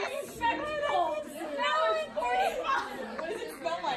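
Overlapping voices and chatter of a crowded hall, with a woman laughing.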